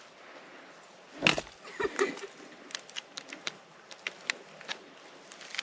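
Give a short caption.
Dry pine needles and twigs crackling in scattered sharp clicks as a hand pushes through brush.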